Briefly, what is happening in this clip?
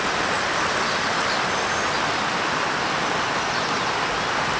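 Steady rushing outdoor ambience with faint, short high chirps scattered through it.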